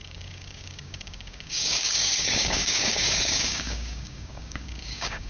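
Rustling handling noise lasting about two seconds, a hiss with some crackle, followed by a couple of faint clicks near the end.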